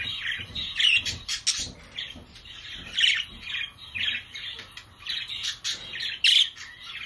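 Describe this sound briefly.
A group of budgerigars chirping and chattering: many short calls overlapping without a break.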